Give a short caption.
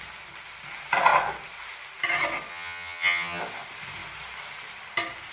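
Onion and chilacayote squash frying in hot oil in a cazuela with a steady sizzle.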